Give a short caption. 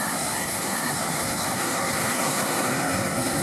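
Compressed air blasting from a nozzle into a burning tree stump: a steady, loud hissing roar as the air jet fans the fire and throws up sparks.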